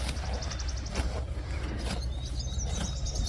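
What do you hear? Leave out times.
Hereford steers grazing close by, tearing grass in a series of short crisp rips, with a bird giving a rapid high trill and a few chirps in the background.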